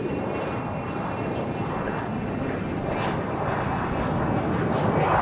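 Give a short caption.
Beechjet 400A's twin turbofan engines at high power as the jet rolls down the runway: a steady high whine over a rumble, growing louder.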